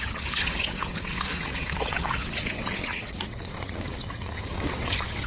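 A hand scooping through shallow muddy water, with water trickling and dribbling off the fingers and small splashes, and a few light clicks scattered through.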